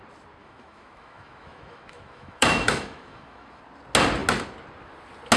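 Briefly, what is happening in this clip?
A bat striking a Nexus City 64G plastic food-waste bin again and again in an impact test of the bin's robustness.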